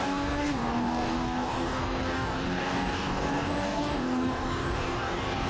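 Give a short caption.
Triumph Street Triple RS three-cylinder engine accelerating hard from a launch.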